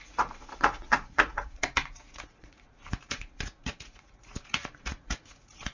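A tarot deck being shuffled by hand: an irregular run of light card clicks and flicks.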